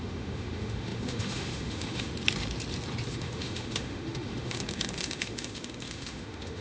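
Steady low rumble of an Amtrak passenger coach rolling along the track, heard from inside the car, with scattered light crackling clicks.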